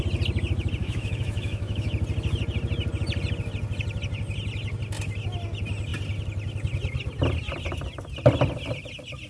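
A flock of young meat chickens peeping and cheeping continuously over an idling engine's steady low pulsing. A couple of knocks sound near the end.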